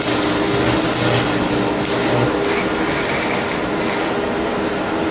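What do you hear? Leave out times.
Steady hiss of a propane torch heating a cast iron exhaust manifold.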